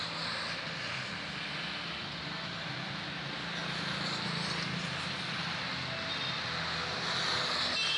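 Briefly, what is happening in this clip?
Steady city street traffic, with vehicle engines running and passing.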